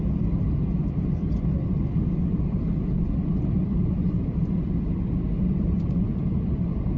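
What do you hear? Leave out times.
Steady low cabin rumble of an Airbus A321 taxiing, its engines running at idle, heard from a seat over the wing.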